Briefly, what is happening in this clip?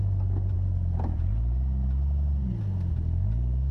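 Jeep engine running while driving a rough dirt trail.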